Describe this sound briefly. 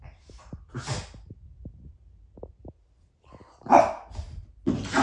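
Small dogs, a Yorkshire terrier and a French bulldog, barking in a scuffle.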